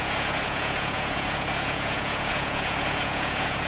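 An engine idling steadily: an even low hum under a wide hiss, with no changes.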